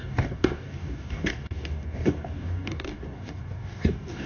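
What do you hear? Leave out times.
Handling noise from a sneaker being turned over in its cardboard box: scattered light taps and clicks with faint rustling.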